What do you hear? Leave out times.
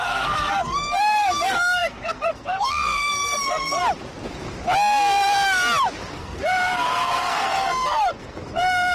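Roller coaster riders screaming and yelling in long, wavering cries, one after another.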